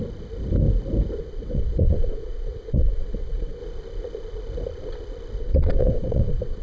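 Muffled low rumbling of water moving against a camera held underwater, with soft knocks from handling, a stronger cluster of knocks near the end.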